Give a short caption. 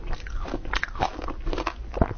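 Close-miked biting and crunching of a slab of frozen passion fruit ice: a continuous run of sharp cracks as pieces snap off and are chewed.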